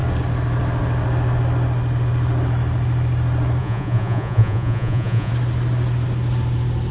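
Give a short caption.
A tug's Caterpillar marine diesel engine running steadily under way, a deep even drone, with water rushing past the hull and wind on the microphone.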